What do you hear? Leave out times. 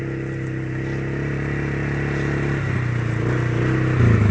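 Polaris Scrambler 500 quad's single-cylinder engine revving hard as the wheels churn through mud and puddles, with mud and water splashing.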